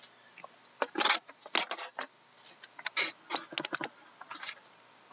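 Crinkling rustles and small clicks of a shrink-wrapped trading-card box being handled, in short irregular bursts, the loudest about a second in.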